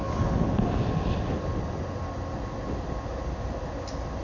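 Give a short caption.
Cooling fans of a Growatt SPF5000ES inverter/charger running steadily under a heavy load of about 4.1 kW, which is 82% of its output. They make a continuous whirring hum with a faint steady tone and a few light ticks. The load is a 240 V water-heater element heating water in a bucket.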